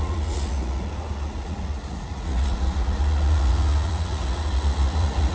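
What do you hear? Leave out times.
Heavy diesel engine of a loaded dump truck running as it backs slowly over rough ground.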